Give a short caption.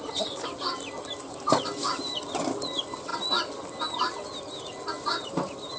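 Chickens clucking on and off throughout, mixed with many short, high, falling chirps. Close by, rabbits chew and rustle through cut grass blades, giving short crackly crunches.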